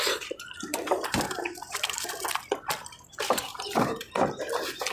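Wet eating sounds: hands working rice and chicken curry on steel plates, with chewing and lip smacking, heard as a string of irregular wet clicks and smacks.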